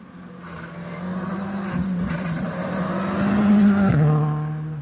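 Rally car at speed, its engine note building louder as it approaches and pitching up slightly. About four seconds in, the car passes at its loudest and the note drops abruptly to a lower pitch as the driver lifts or changes gear, then fades as it goes away.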